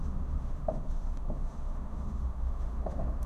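Dry-erase marker writing on a whiteboard: a scatter of short, faint strokes and taps as words are written.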